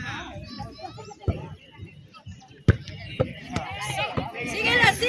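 Players and spectators calling and shouting around a football pitch, the voices growing louder near the end, with a few sharp knocks, the loudest about two and a half seconds in.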